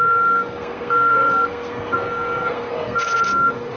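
A vehicle's backup alarm beeping: one steady high tone, about once a second, four beeps, over a fainter steady lower hum.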